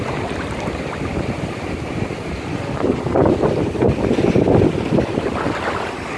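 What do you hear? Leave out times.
Wind buffeting the microphone over a flooded street.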